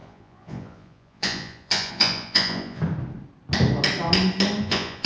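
Hammer blows on metal, each with a short ringing tone. They come in two quick runs, about four strikes and then about six, with a pause of about a second between them, after a couple of fainter knocks.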